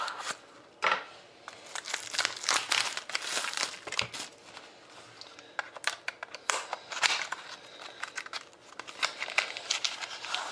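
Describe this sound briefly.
A cardboard trading-card mini box being opened and its foil-wrapped card packs handled: irregular crinkling of foil wrappers mixed with sharp clicks and taps of cardboard.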